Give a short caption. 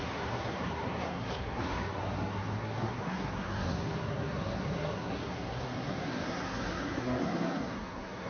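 Kawasaki Vulcan Drifter 400's V-twin running steadily at idle through Marving dual mufflers, with road traffic passing.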